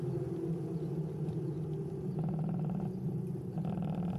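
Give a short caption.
An e-bike with a TOSEVEN DM01 mid-drive motor being ridden.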